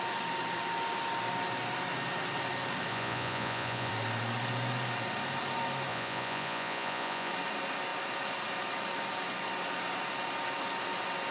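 Steady machinery drone with a constant whine running through it; a low hum swells briefly about four to five seconds in.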